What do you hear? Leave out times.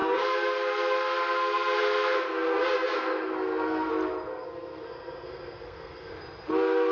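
Shay steam locomotive's chime whistle blowing a series of loud blasts, several notes sounding together. It gives two long blasts.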